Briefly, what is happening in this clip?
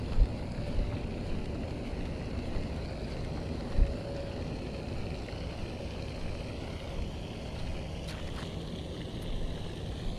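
Wind buffeting an outdoor camera microphone: a steady rushing noise with uneven low rumbles that rise and fall.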